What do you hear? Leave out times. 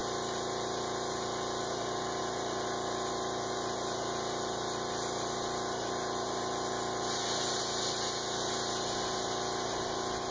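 Small tankless direct-air diaphragm compressor running with a steady hum, and the continuous hiss of a gravity-feed spray gun spraying a coat of polyester. The compressor's bleed valve is cracked open so air flows constantly to spare the diaphragm.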